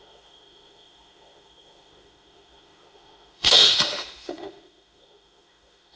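One sharp crack about three seconds in as a pellet from a homemade PVC air rifle strikes the target and knocks it off its post, with a smaller clatter about a second later as it falls. Underneath run a steady high tone and a creek trickling faintly.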